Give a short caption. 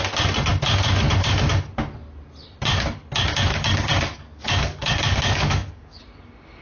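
Underwood 315 portable manual typewriter being typed on.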